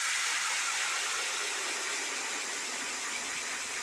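Power ice auger boring a hole through lake ice: a steady whirring, grinding noise of the motor and the spiral blade cutting into the ice.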